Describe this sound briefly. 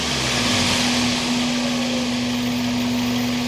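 A 2000 Toyota Previa's 2.4-litre four-cylinder engine idling.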